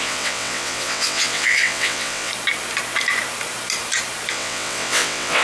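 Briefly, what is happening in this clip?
Light, irregular clicks and taps of two small diecast toy cars being picked up and handled together in one hand, their metal bodies and plastic bases knocking against each other and against fingers.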